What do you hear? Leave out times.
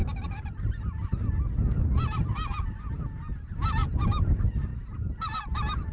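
Waterfowl calling.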